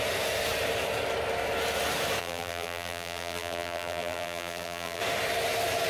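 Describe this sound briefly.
O scale model train running: a CSX diesel locomotive pulling freight cars along three-rail track. It makes a steady, unbroken hum with two held tones from the locomotive's motor and running gear, over a rolling rumble of the wheels on the track.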